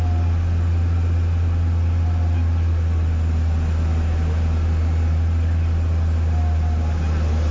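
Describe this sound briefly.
De Havilland Canada Twin Otter's twin turboprop engines and propellers droning steadily on final approach to land.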